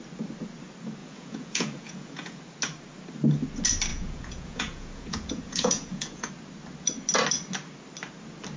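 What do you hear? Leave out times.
Hand tool working the carburetor bolts of a Mercury Thunderbolt 500 outboard: a run of sharp metallic clicks and taps.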